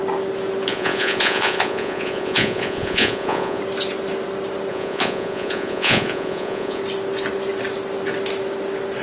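Scattered small clicks, taps and knocks as hands handle the opened Elecraft KX3 transceiver's plastic case and circuit boards, coming irregularly, with the sharpest about a third and two thirds of the way through. A steady hum runs underneath.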